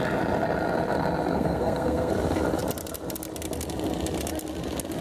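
A dense rushing outdoor noise, then from about three seconds in, rapid runs of sharp clicks: airsoft guns firing during a speedball match.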